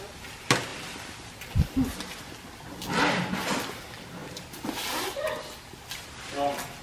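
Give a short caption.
Lasso ropes swung and thrown at a dummy roping steer.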